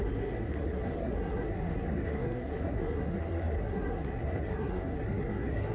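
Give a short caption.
Steady road and engine noise inside a car's cabin while driving at highway speed, with a faint high whine.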